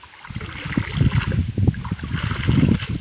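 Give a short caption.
Water sloshing and splashing as a cast net is swished through shallow pond water and lifted out, water streaming off it, in uneven surges.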